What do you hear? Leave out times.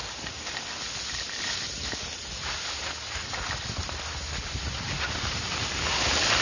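Wind buffeting the microphone while skiing downhill.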